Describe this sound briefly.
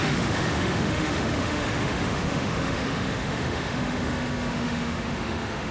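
Sport motorcycle's inline-four engine running at a steady high-speed cruise around 6,000 rpm, heard from the rider's seat under heavy wind rush. The engine note holds one nearly steady pitch for most of the stretch.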